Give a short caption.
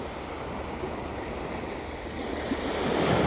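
Gulf of Mexico surf: small waves breaking and washing up the beach.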